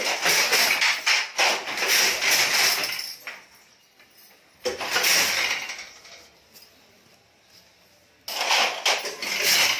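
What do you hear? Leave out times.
Silk handloom with a jacquard head working: rapid wooden and metal clacking of the shuttle being thrown and the beater knocking in each pick.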